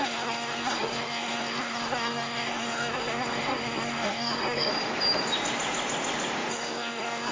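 Steady outdoor background hiss with birds calling past the middle: a thin high whistle, then a quick run of short high chirps.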